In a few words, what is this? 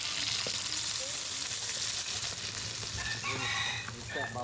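sizzling wok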